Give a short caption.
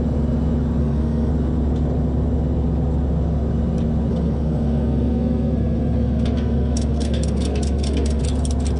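Tow truck's engine running with a steady low hum that shifts pitch a couple of times.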